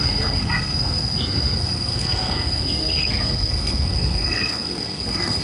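Rural outdoor ambience: a steady high-pitched insect drone, with scattered faint bird chirps over a low rumble.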